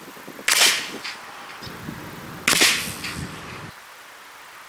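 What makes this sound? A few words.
air rifle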